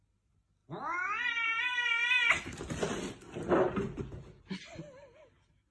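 Domestic cats in a standoff caterwauling. About half a second in, a rising, wavering yowl breaks into a harsh, noisy hissing spat. Near the end comes a short warbling yowl.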